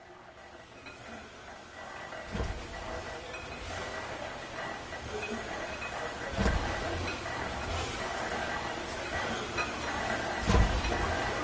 Sound effects > Other mechanisms, engines, machines
The sounds of a working steam-powered Victorian beam engine, recorded during one of its open-to-the-public steaming days. Rhythmic thumping and pumping, whirring and hissing. Background chatter from visitors also audible. Recorded with a hand-held Zoom H5, using its standard X/Y microphone capsule.